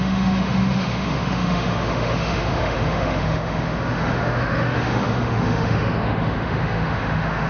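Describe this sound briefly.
John Deere 7920 tractor's six-cylinder diesel engine running steadily as the tractor drives.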